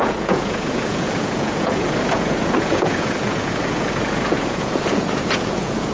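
A van's cab door opening and a worker climbing out: scattered clicks and knocks of the door and handle over a steady low hiss, with a louder thud near the end.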